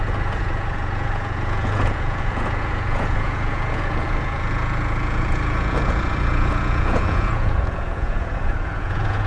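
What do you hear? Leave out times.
Motorcycle engine running as the bike is ridden along an unpaved road. The engine note shifts a few times, and there are a few short sharp knocks from the rough surface.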